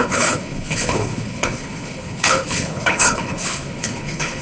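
Flat metal spatula scraping and knocking against an iron wok in an irregular series of strokes as it stirs a simmering pork and bamboo shoot curry, the loudest stroke about halfway through. A low sizzle of the gravy runs underneath.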